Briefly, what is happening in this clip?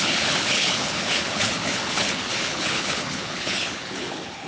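Freight train of open wagons rolling past at speed, steel wheels clattering over rail joints.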